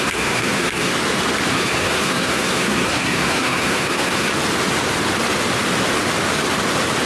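Steady rush of flowing water, with two sharp knocks about half a second and half a second in as split kindling is put into a small steel wood-burning firebox stove.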